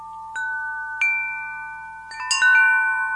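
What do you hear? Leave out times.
Wind chime ringing: several tones struck at random and left to ring on, overlapping one another.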